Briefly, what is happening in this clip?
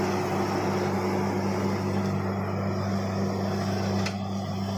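Truck-mounted borewell drilling rig running steadily: a constant engine and compressor drone over the rush of compressed air driving water and slurry up out of the bore. The bore has struck water and it is being blown out.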